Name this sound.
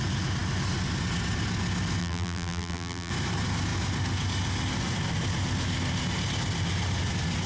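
diesel locomotive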